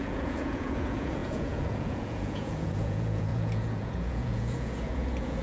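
A road vehicle's engine running with a steady low hum, strongest between about two and a half and four and a half seconds in, with a few faint clicks of a cat crunching dry kibble.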